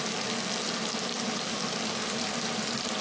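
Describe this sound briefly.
Food sizzling as it fries in a pan, a steady hiss.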